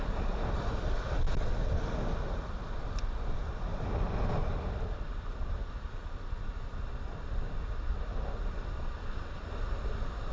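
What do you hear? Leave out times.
Sea surf breaking and washing over the rocks, with wind rumbling on the camera microphone.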